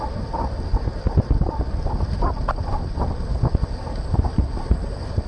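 Wind rushing over an action camera's microphone on a moving road bike, over a steady low rumble from the tyres on the road. Frequent irregular knocks and rattles come as the bike jolts over rough, patched pavement.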